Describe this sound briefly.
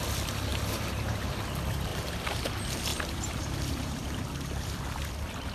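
Boat engine running with a steady low hum, with water splashing and trickling over it.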